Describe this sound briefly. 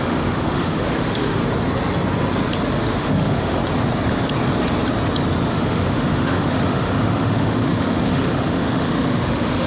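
Tour boat's engine droning steadily underway, with a continuous rush of wind and water.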